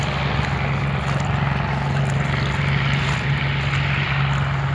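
A steady low motor hum under an even hiss, holding at one pitch and level throughout.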